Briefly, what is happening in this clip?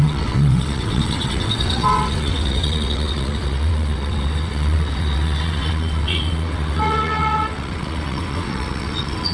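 Busy road traffic at a junction.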